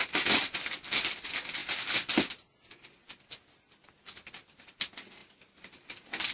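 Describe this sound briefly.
Scissors snipping open a plastic postal mailer bag, with the plastic rustling and crinkling as it is handled and torn open. The sounds come in irregular clusters.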